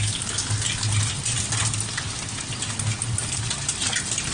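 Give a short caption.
Small hail falling, an even crackling patter with many scattered sharper ticks of pellets striking surfaces.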